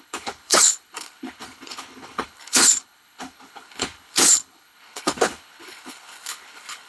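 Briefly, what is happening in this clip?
Cordless nail gun driving nails into wooden siding boards.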